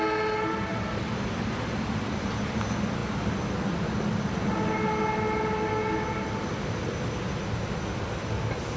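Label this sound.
train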